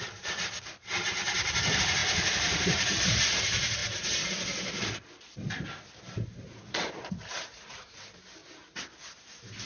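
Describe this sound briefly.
Rubber mallet knocking a sibit (aerated concrete) block into place.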